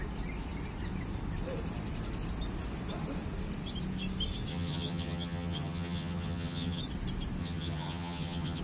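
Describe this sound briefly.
Small finches, munias, chirping with short high calls scattered throughout, and wing flutters as they flit about.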